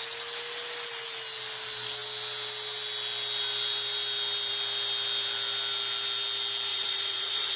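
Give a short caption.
Angle grinder fitted with a flap disc, switched on and grinding the edge of a steel lawn mower blade to sharpen it, with a steady high whine.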